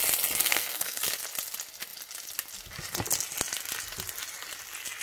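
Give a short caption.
Caramel and oil sizzling and crackling in a frying pan around apple spring rolls (turon), with a few clicks and knocks of tongs against the pan.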